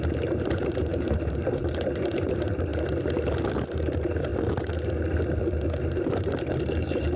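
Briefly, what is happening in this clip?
Mountain bike descending a dirt singletrack: a continuous rumble of tyres on dirt, with frequent sharp knocks and rattles as the bike runs over roots and rocks.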